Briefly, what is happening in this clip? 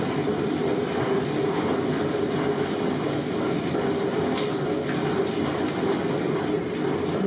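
Steady, loud rushing and rumbling background noise of a working commercial kitchen, with no single sound standing out.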